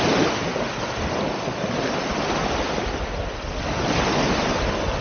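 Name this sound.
ocean waves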